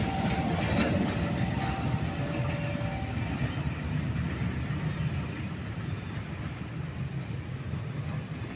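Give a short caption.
KAI diesel-electric locomotive running light past, its engine running and wheels rolling over the rails.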